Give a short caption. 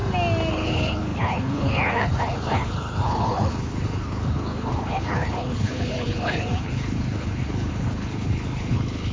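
People's voices over a loud, steady low rumble.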